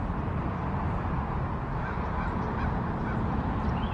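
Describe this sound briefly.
Bird calls.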